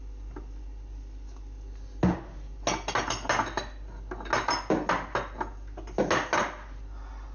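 Crockery and cutlery clattering as they are handled: one sharp knock about two seconds in, then quick runs of clinks and rattles.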